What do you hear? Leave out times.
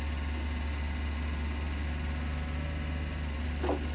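Kubota KX71-3 mini excavator's diesel engine running steadily while its boom, arm and bucket are worked.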